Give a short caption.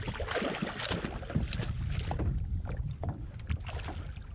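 Wind buffeting the microphone, with irregular water splashing as a hooked rainbow trout thrashes at the surface beside a kayak and is brought into a landing net.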